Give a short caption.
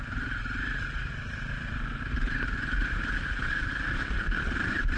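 KTM dirt bike engine running steadily under way, with irregular thumps from the bike jolting over the rough dirt trail.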